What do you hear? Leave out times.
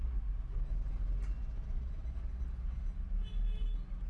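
Steady low rumble with scattered light clicks and rustles of copper wires being twisted together by hand.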